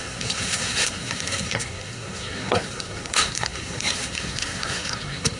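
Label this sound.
plastic housing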